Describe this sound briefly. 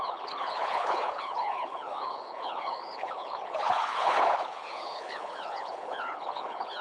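A flock of birds calling all together, many short rising and falling calls overlapping.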